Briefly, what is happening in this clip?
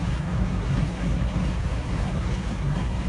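2015 Volkswagen GTI's turbocharged 2.0-litre four-cylinder running hard on track, heard from inside the cabin with tyre and wind noise. Its pitch rises as it accelerates.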